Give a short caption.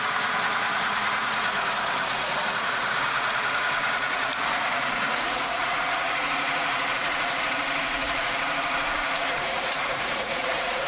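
Case 2090 tractor's six-cylinder diesel engine running steadily as the tractor is driven on the road, heard from inside the cab.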